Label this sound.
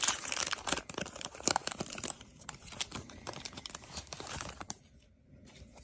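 foil wrapper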